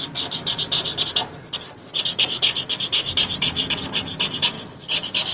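Felt-tip marker scratching on paper in quick short zigzag strokes while drawing grass, a few strokes a second, with a brief pause about one and a half seconds in and another near the end.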